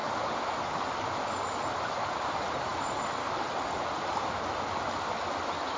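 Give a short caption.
Steady outdoor rushing noise.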